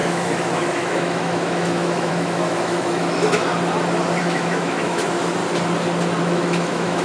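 Toronto Rocket subway train heard from inside the driver's cab as it moves out of the platform into the tunnel: a steady low hum with a higher tone above it over an even running noise. There is a single sharp click about three seconds in.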